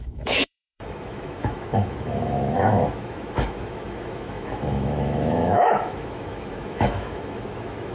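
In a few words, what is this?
dog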